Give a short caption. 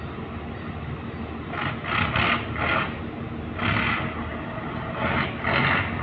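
Fishing boat diesel engines running with a steady low hum.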